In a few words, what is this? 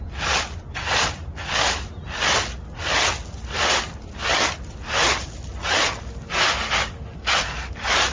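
winnowing basket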